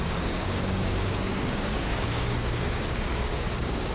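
Steady rush and splash of water from the jets of a large stone street fountain, with a faint low hum beneath.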